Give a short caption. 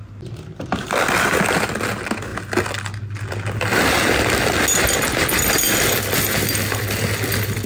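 Crunchy muesli clusters rattling and clinking as they are scooped with a metal spoon from the bag and poured into a ceramic bowl, with the bag rustling; the rattling comes in spells with brief pauses.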